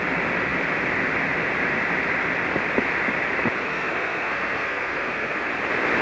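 Shortwave receiver hiss on a 40-metre single-sideband frequency with no station coming through: steady static through the radio, with a few faint clicks about halfway.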